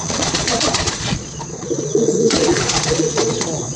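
Male domestic pigeon cooing to court a female, a low warbling coo repeated over and over in the second half. A few sharp clicks about a second in.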